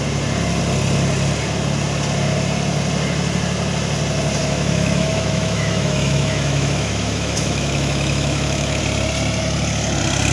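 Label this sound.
tractor engine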